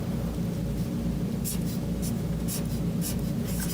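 Felt-tip marker writing on paper: a series of short strokes starting about one and a half seconds in.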